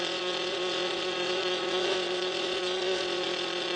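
Chainsaw running at steady high speed, its bar cutting into a log.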